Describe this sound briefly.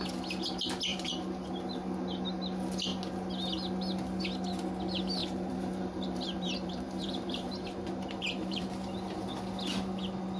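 Chicks peeping continually in short, high, falling chirps while they peck at feed, with sharp taps scattered among them. A steady low hum runs underneath.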